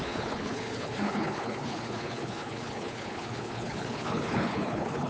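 Hydraulic scrap-metal baler running steadily, its power unit humming as the ejection cylinder pushes a compressed bale of metal turnings out of the press.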